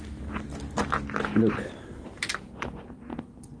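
A few sharp, light clicks and knocks of handling noise, spaced irregularly between two short spoken words.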